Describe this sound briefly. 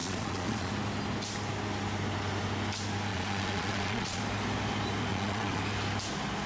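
Heavy earthmoving machinery's diesel engine running, its pitch shifting a few times with changing load.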